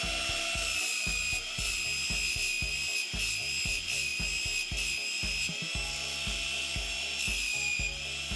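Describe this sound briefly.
DeWalt electric drill driving a homemade plywood drum sander, its motor whining high and steady. The pitch sags briefly each time a board is pushed under the sandpaper drum.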